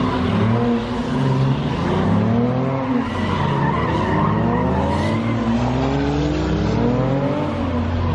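A car's engine revving hard, its pitch rising and falling about once a second, over tyre squeal as it spins its tyres in a burnout or donut.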